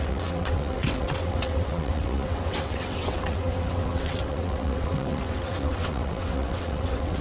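Paper banknotes, a stack of US one-dollar bills, rustling and flicking as they are spread and handled by hand on a table, with a sharper tap about half a second in. A faint steady hum runs underneath.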